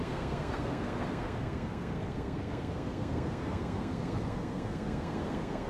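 Ocean surf breaking and washing over rocks, a steady rush of foaming water, with wind buffeting the microphone.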